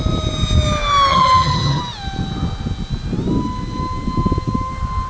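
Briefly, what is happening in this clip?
Brushless outrunner motor (Turnigy 2836-3200) spinning a 5x5 APC propeller on a FunJet flying wing, heard from the onboard camera.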